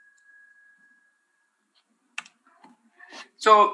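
A quiet pause broken by a single sharp computer click about two and a half seconds in, the click that advances the presentation slide. A faint thin high tone fades out during the first second or two.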